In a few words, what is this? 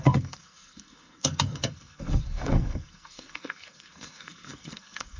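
pouring liquid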